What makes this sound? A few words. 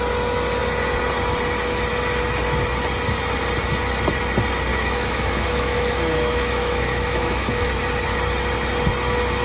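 vacuum cleaner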